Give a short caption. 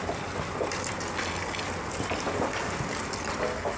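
Hockey sticks tapping and dribbling small balls on an asphalt court: irregular sharp clicks and knocks from several players at once.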